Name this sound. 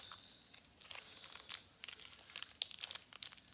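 candy wrapper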